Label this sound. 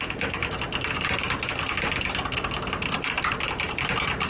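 keyboard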